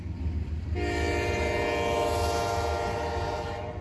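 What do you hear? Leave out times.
Diesel freight locomotive air horns sounding four long chord blasts.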